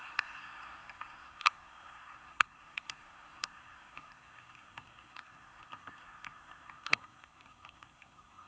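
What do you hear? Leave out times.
Scattered raindrops striking the car's windshield and roof, heard from inside the car.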